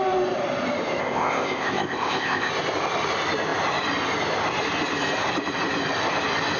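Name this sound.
train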